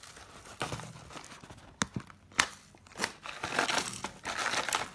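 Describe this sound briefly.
A plastic bag of hard wax beads crinkling while the beads pour and rattle into the wax warmer's metal pot, in two long pours with scattered short clatters between them.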